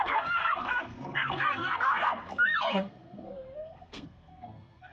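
Dogs barking and yipping excitedly in a dense, high-pitched flurry for about three seconds, then dying down to a single falling whine. A sharp click comes about four seconds in.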